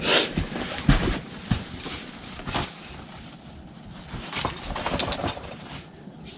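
Irregular rustling and scuffing with scattered sharp knocks and clicks.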